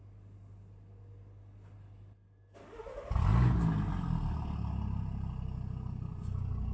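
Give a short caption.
Audi TT RS Plus's turbocharged 2.5-litre inline five-cylinder engine, heard at the exhaust.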